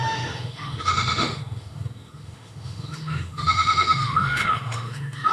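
An animal bleating about four times, short wavering calls a second or two apart.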